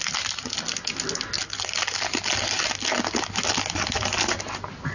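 A foil trading-card booster packet crinkling and tearing as it is pulled open by hand: a dense run of irregular crackles that stops shortly before the end.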